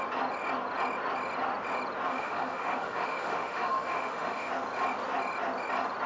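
Insects chirping in an even, unbroken rhythm, about three high chirps a second, over a steady hiss.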